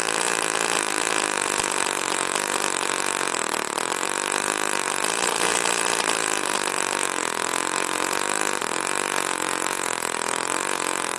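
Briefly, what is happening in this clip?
NR-200 miniature two-cylinder four-stroke gasoline engine running steadily, its speed wavering slightly.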